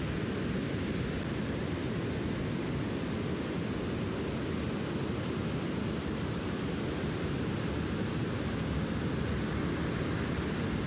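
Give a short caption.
Surf breaking on a sandy beach: a steady, even rush of waves with no single crash standing out.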